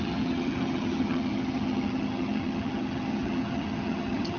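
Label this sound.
backhoe loader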